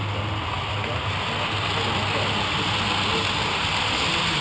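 HO-scale model freight train running past close by: a steady rushing noise of wheels rolling on the track that grows a little louder as the boxcars go by.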